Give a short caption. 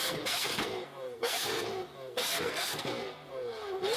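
Lamborghini Aventador SVJ's naturally aspirated V12 idling.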